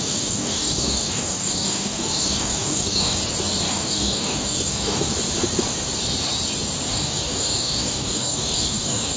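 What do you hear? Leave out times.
A steady, high-pitched chorus of cicadas singing in the trees.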